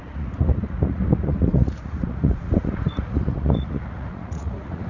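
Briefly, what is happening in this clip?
Wind buffeting the microphone.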